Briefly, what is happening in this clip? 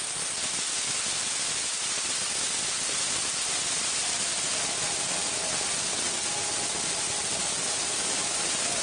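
Steady, dense hiss of fountain fireworks and hand-held flares burning, mixed with the noise of a large crowd.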